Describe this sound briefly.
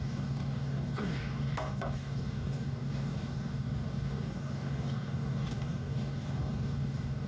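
A steady low hum, with cornstarch being chewed in the mouth.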